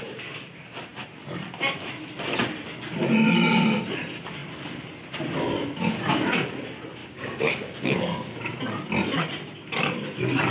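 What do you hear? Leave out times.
A group of piglets grunting with short, repeated calls, broken by a few higher-pitched squeals.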